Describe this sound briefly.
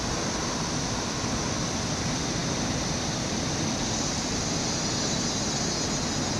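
Steady ambient noise: an even hiss that holds at one level with no breaks.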